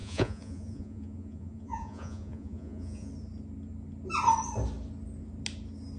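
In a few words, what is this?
dog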